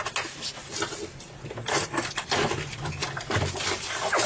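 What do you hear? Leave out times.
Cardboard shipping box being opened by hand.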